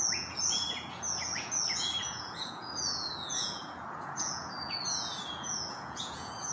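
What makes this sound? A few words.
birds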